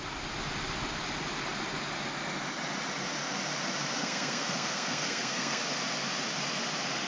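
Small waterfall splashing down a rock ledge into a pool: a steady rushing of water.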